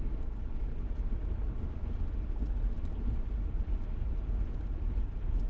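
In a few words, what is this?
car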